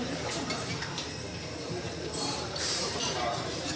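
Hinged stainless-steel chafing dish lid being swung open, with several light metallic clinks and then a louder clattering scrape near the end as the dome lid goes back.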